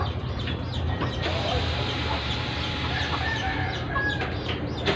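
Chickens clucking in the background, a few short faint calls over steady ambient noise, with some faint clicks near the end.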